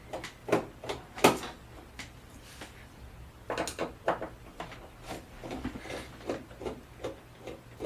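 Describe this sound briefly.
A screwdriver working screws out of an LCD TV's back cover: a run of small, irregular clicks.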